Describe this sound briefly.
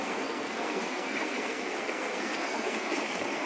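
Steady rushing of a flowing river's current, an even wash of water noise with no breaks.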